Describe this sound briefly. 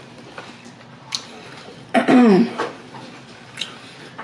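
Close-miked chewing and small mouth clicks of a person eating chicken nuggets and a Big Mac.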